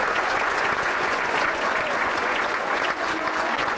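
Audience applauding: many hands clapping together at a steady, even level.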